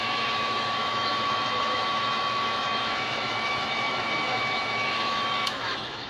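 Handheld heat gun running with a steady whine and rush of air, switched off about five and a half seconds in so the sound drops away suddenly. A short knock follows near the end.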